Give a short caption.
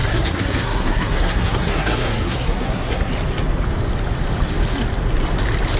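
Steady rush of moving water below the dam, with wind buffeting the microphone.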